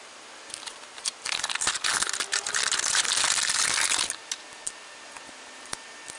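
Cardboard retail box and its packaging being opened and handled, rustling and crinkling for about three seconds as the heatsink is pulled out, followed by a few light clicks and taps.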